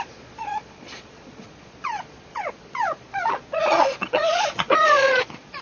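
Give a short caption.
Pug puppy screaming and whining in its crate: a string of short, high-pitched cries that mostly fall in pitch.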